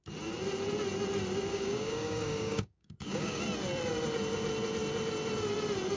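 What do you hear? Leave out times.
Cordless drill running steadily as it drills down into the peened-over post (the "mushroom") on a diecast model car's body.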